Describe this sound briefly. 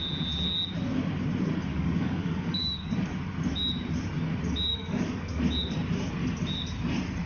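Farm tractor's diesel engine running steadily as it rolls slowly past pulling a float.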